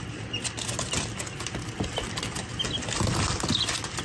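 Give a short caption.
Baby chicks scurrying on newspaper in a brooder box.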